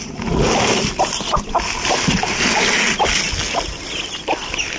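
Rustling and handling noise of cloth and stuffing in a nesting box as a broody hen and her chicks are taken out, with a string of short, low clucks from the hen.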